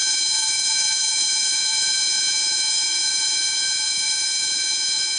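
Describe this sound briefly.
Electric fire alarm bells ringing loudly and continuously, a steady metallic ring with no breaks. The fire alarm system has been put into drill mode from its control panel.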